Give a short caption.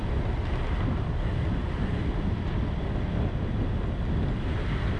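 Steady rush of wind and road noise from a motorbike being ridden along a road, with the engine's low hum underneath.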